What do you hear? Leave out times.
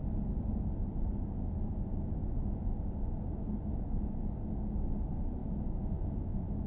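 Steady low rumble of a car driving, heard from inside the cabin: engine and tyre noise.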